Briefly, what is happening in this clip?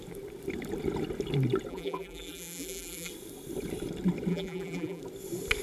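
Scuba diver breathing through a regulator underwater.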